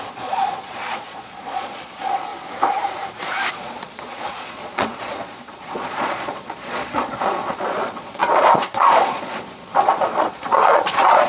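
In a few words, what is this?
material rubbing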